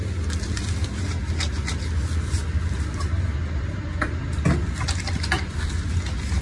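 Wet squelching and patting of hands working shampoo lather into a puppy's soaked fur, with a squirt from a squeezed shampoo bottle about four seconds in, over a steady low hum.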